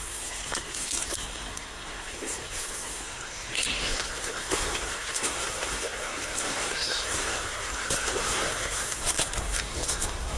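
Small stream flowing over a shallow riffle, a steady water hiss, with scattered clicks and handling noise. A loud fabric rustle comes near the end as clothing brushes the microphone.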